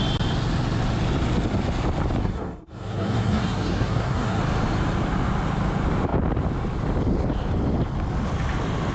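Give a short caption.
Wind buffeting the microphone over a motorcycle engine running steadily while riding.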